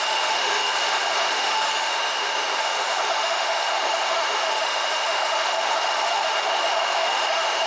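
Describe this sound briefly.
An electric motor on a frequency drive spins up a drill chuck: a click.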